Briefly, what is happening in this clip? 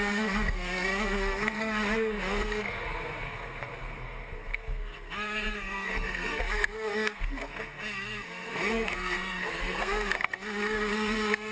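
85cc two-stroke motocross bike engine, heard from the rider's helmet, revving hard and falling back over and over as the rider shifts gears and rolls off for turns, with wind rushing over the helmet.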